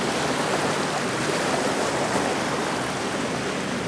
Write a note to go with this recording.
Plage de Caliete - Javea - Espagne, Ambiance - 2, ZOOM F3 + AKG C451B